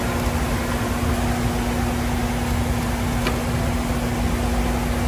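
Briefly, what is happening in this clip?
Steady fan-like hum: a low droning tone over an even rushing noise, unchanging throughout.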